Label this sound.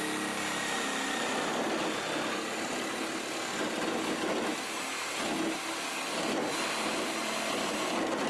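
reciprocating saw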